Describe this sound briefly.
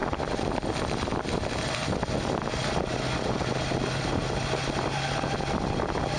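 Kawasaki Zephyr 550's air-cooled inline-four engine under way.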